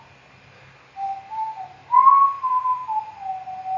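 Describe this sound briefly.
A person whistling a slow tune, one clear note at a time.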